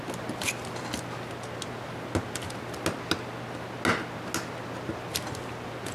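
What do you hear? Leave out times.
Small, sharp plastic clicks and taps as a small screwdriver and fingers work the space-bar retainer clips of an HP Mini 5101 laptop keyboard, irregularly spaced.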